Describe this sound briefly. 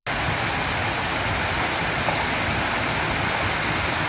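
A forest stream running over rocks, a steady rushing of water.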